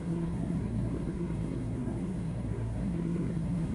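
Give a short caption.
Mercedes-Benz OM 457 LA inline-six diesel of an O-500MDA bus idling steadily.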